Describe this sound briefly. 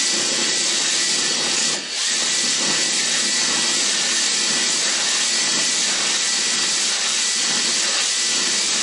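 A drill spinning a cylinder hone inside the bore of a Briggs & Stratton 11 hp engine block: a steady, loud whir and abrasive scraping hiss.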